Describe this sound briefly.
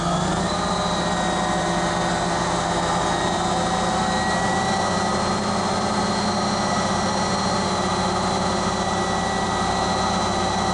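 Propane-fuelled engine and hydraulics of a Hoist F400 heavy-capacity forklift running steadily, with a sustained whine over the engine note.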